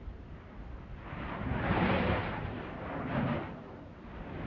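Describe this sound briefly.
Stromboli volcano erupting at its summit crater.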